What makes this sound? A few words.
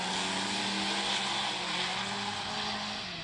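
car engine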